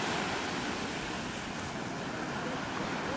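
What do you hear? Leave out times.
Small sea waves breaking and washing up a sandy beach among boulders.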